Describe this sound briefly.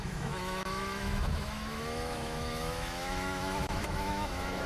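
Onboard sound of a Mercedes Formula 1 car's 1.6-litre turbocharged V6 hybrid engine.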